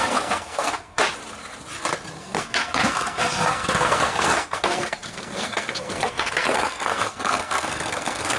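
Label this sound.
skateboard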